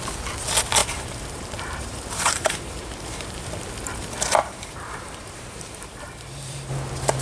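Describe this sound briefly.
Kitchen knife slicing a red bell pepper on a wooden cutting board: a handful of sharp, irregular knocks of the blade on the board.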